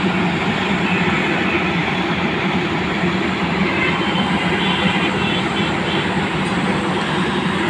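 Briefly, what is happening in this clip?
Steady engine drone of a Holland road-rail mobile rail-welding truck running on the track.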